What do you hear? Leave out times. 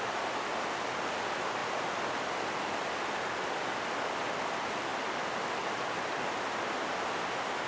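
River rapids rushing over boulders: a steady, even sound of white water that does not change.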